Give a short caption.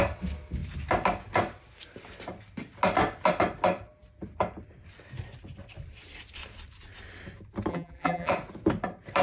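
Bursts of quick, light knocks, several taps at a time with pauses between: the oil pump of a ZF 8HP automatic transmission being tapped gently down into the case past its Teflon sealing ring.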